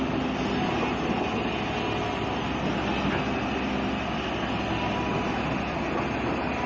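Steady drone of heavy diesel machinery at work: a tracked excavator running while it moves its arm and bucket.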